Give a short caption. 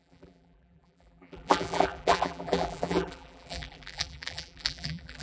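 Screwdriver backing screws out of a chair's rotten seat board: a dense, irregular run of small clicks and scrapes.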